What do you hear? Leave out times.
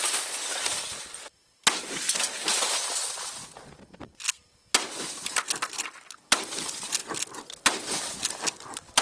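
Repeated gunshots, one very loud early blast and strings of quick shots later, from a 12-gauge pump shotgun and other guns.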